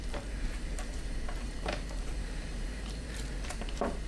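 Metal tongs tossing grilled chicken pieces through peri peri sauce and yogurt in a foil-lined tray: soft wet squishing with a few light clicks of the tongs.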